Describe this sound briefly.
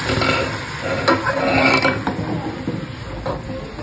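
Kadhi mixture being poured into a hot kadai and sizzling.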